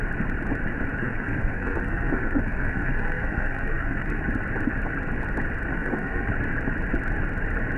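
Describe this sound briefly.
Steady rain falling on the water of a pool: an even hiss with occasional faint drop taps.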